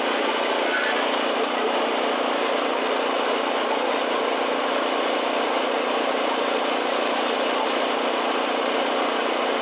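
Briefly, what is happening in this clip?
Wood-Mizer board edger running and ripping a board, a steady machine sound with whining tones.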